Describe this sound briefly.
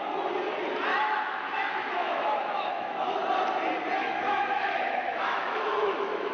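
Cheerleading squad shouting a cheer in unison, many voices chanting together with crowd noise behind, and occasional thuds on the mat.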